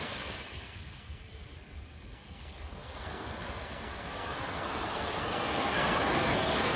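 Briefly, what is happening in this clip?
City street traffic noise.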